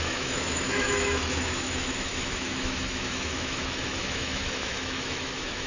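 Steady mechanical background noise with a constant low hum, as from running workshop machinery; no crimping strokes are heard.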